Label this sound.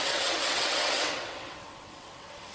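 hiss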